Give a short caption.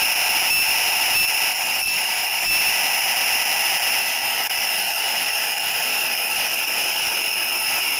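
Model train running, heard close up from on board: a steady, loud whine and hiss from the locomotive's electric motor, gearing and wheels on the rails, with several steady high-pitched tones.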